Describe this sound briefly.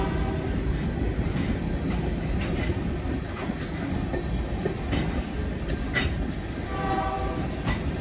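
Canadian National freight train rolling past, with a steady heavy rumble and wheels clicking over rail joints.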